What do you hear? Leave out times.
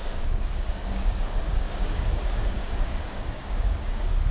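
Ocean surf breaking and washing up onto a sandy beach, with wind rumbling on the microphone.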